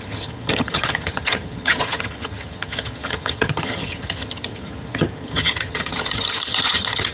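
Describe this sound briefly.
Light handling rustles and clicks.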